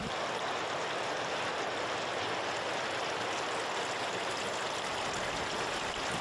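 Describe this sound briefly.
Water dripping and trickling from a layered rock cliff face: a steady, even patter of many drops that sounds much like rain.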